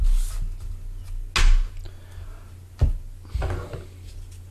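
A few short knocks and rustles of trading cards and packs being handled and set down on a desk, the loudest about one and a half seconds in, over a steady low electrical hum.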